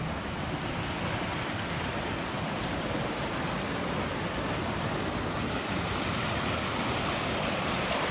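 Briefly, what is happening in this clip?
Small mountain river rushing over little cascades, a steady wash of water that grows gradually louder.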